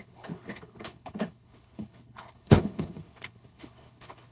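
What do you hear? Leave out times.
Objects being handled and rummaged on a desk: scattered light clicks and rustles.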